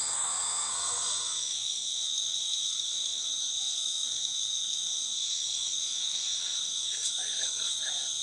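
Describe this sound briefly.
Steady high-pitched trilling of a chorus of crickets and other insects in the woods before sunrise.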